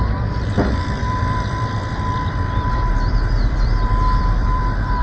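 FPV quadcopter's brushless motors spinning at idle while the drone sits on the ground before takeoff: a steady high whine over a low rumble. A soft knock about half a second in.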